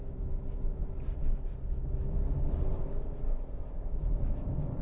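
Inside the cabin of a 2023 Honda CR-V on the move: its 1.5-litre turbocharged four-cylinder running, with road noise, heard as a steady low rumble with a faint steady hum.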